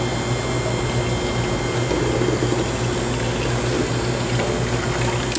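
Liquid gelato mix pouring steadily from a stainless steel pot into a batch freezer, over a steady low machine hum, with a short click near the end.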